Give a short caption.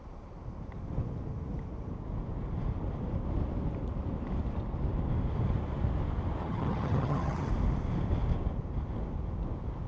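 Wind buffeting the microphone of a camera in motion, a dense low rumble with no speech.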